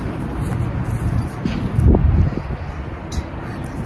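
Outdoor wind rumbling on the microphone, with one short sound about two seconds in.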